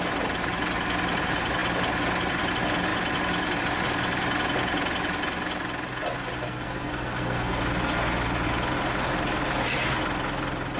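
A Mitsubishi Canter's 4M42T four-cylinder turbo diesel idling steadily, with two short knocks near the end.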